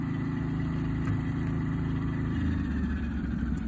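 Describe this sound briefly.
Swing-blade sawmill's engine running at a steady high speed, driving the circular blade while it saws a Douglas fir log.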